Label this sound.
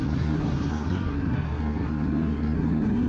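hum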